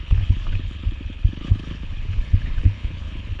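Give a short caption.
Dirt bike engine revving up and down as the bike is ridden over rough trail, with rattling and knocking from the bike over the ground.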